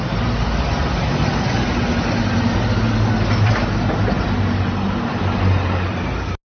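A vehicle engine running low and steady amid city street noise, cutting off abruptly near the end.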